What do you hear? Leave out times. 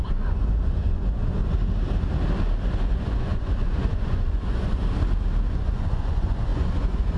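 Wind roaring through the open door of a jump plane in flight, over the steady drone of the aircraft's engine.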